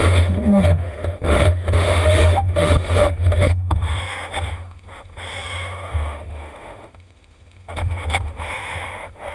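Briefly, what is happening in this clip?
Water noise picked up by a camera at or just under the surface: splashing and rushing water with a low rumble, swelling and fading in surges, as a diver grapples with a speared wahoo. Scattered knocks and scrapes run through it.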